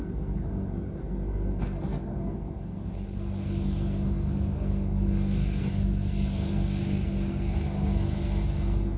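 Sandstorm wind rumbling on the microphone, with a steady low hum underneath.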